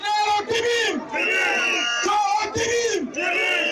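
A man shouting a rally call through a microphone and loudspeakers, over crowd noise. The call comes in two parts, a lower shout then a higher held cry, given twice.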